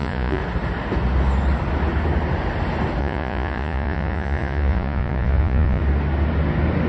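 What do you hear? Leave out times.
NJ Transit multilevel commuter train rolling away along the track, a steady low rumble of wheels on rail.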